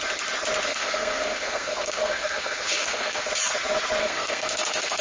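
Kitchen knife cutting through a stacked sandwich of soft white bread and mashed potato filling, the blade scraping against a plastic tray. Short scratchy strokes, two longer rasps in the middle, the second the loudest, then a quick run of sawing strokes near the end.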